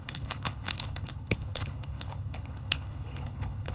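Small crinkly snack wrapper handled close to the microphone, giving a quiet, irregular run of sharp little crackles and clicks.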